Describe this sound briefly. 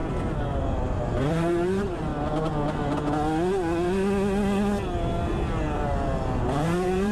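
KTM 150 SX two-stroke single-cylinder dirt bike engine, heard from on the bike while riding.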